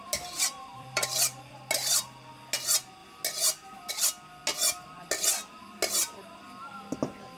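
A kitchen utensil clattering against cookware in quick strokes, roughly two a second, that stop about six and a half seconds in, followed by a single knock.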